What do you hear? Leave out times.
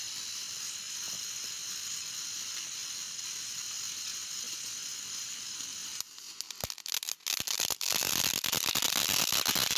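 A sparkler fuse fizzing steadily.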